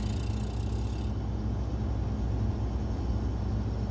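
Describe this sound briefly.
John Deere combine's diesel engine running steadily with a low hum.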